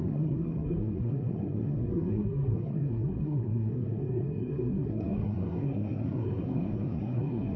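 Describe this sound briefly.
Steady in-cabin noise of a Boeing 787 Dreamliner in cruise, heard by a window seat near the GE GEnx turbofan: a loud, even low rumble of engine and airflow with a thin steady whine on top.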